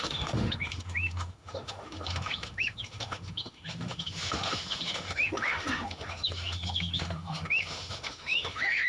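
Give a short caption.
Newly hatched chicks peeping, with short high peeps scattered throughout, over light tapping from pecking at feed on the plastic feeder and sack.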